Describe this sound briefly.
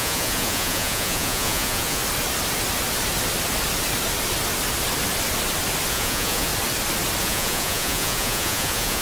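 A steady, rushing hiss like static.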